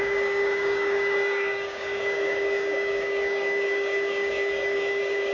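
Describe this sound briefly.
Handheld heat gun running steadily.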